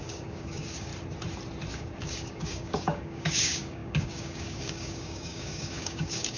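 Wooden rolling pin rolling pastry dough out on parchment paper over a wooden counter: soft rustling of the paper with a few light knocks, and a brief paper swish near the middle as the sheet is turned.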